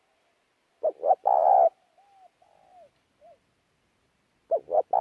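Spotted dove cooing: two calls about four seconds apart, each two quick short notes and then a longer, louder coo. Faint, short, bending notes come between the two calls.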